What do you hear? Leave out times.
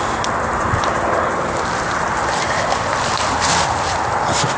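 An English bulldog's claws clicking and scuffing on a concrete sidewalk as it shifts its feet: scattered, irregular faint clicks over a steady outdoor hiss.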